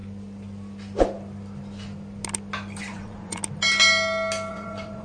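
Tableware clinks, then a small glass bowl rings after a sharp clink about three and a half seconds in, its ringing tone fading away over a second and a half. A single knock comes earlier, about half a second in.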